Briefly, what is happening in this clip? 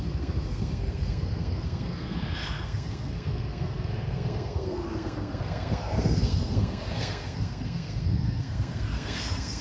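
Wind buffeting the microphone over a steady low outdoor rumble.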